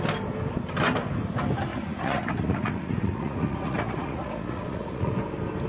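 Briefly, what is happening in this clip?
JCB 3DX backhoe loader's diesel engine running under load as the backhoe digs into soil, with several sharp clanks and knocks from the working digging gear.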